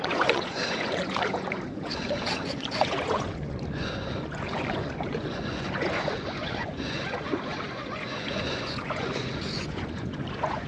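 Water sloshing and splashing, with wind on the microphone, during the fight with a hooked striped bass.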